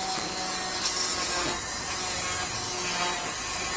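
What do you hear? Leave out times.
Foredom flex-shaft rotary carver running with a burr, grinding into soft wood to round over a small carved bear's head and ears. A steady whine that shifts a little in pitch as the burr bites, with a few brief sharp scrapes.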